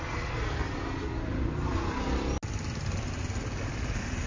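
Road traffic of motorbikes and cars running past, a steady low rumble. The sound drops out for an instant about two and a half seconds in.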